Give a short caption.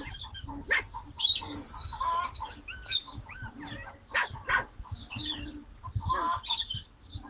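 A litter of Puli puppies squeaking, whimpering and yipping in short, high calls that come irregularly, several puppies overlapping.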